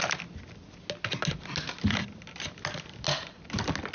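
Clear plastic packaging bag crinkling in the hands while a Beyblade is unwrapped, in short irregular crackles and clicks.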